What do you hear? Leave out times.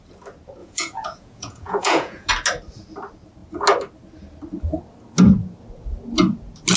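Irregular clicks and scrapes of a bent metal pick working against a plastic fuel-cap tether clip on a fuel filler door, prying at the clip's locking prongs to release it.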